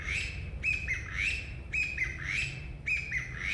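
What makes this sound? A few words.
animal call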